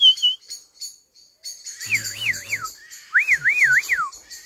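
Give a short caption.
A person whistling a high, warbling trill.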